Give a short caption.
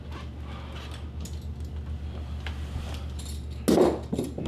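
Leather belt being pulled out of trouser loops, its metal buckle clinking, with cloth rustling.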